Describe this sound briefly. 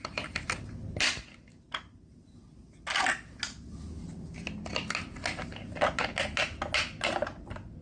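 Large plastic Mega Bloks building blocks clattering and knocking as they are handled and pressed together, in irregular clicks.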